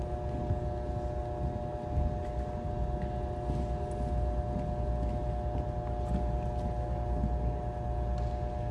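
Steady hum and low rumble of a gymnasium's background noise, with a few faint, scattered clicks of heeled shoes on the floor.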